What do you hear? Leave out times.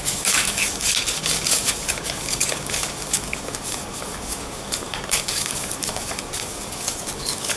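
Sheet paper being handled and folded by hand: irregular crisp taps, crackles and rustles as it is creased and pressed.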